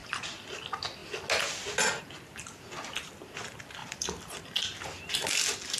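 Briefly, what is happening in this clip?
Close-miked chewing of a forkful of chickpea curry and raw onion, with short crisp crunches at irregular intervals.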